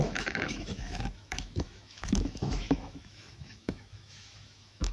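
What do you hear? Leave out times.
Slime being poked, squished and handled by hand, giving irregular sharp clicks and short sticky crackles, along with a plastic slime tub being handled and tipped out.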